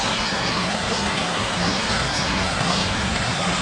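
Steady outdoor background noise with a few faint bird chirps.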